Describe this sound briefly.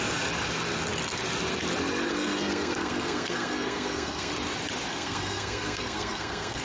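A motor running steadily under outdoor street noise, with scattered light clicks.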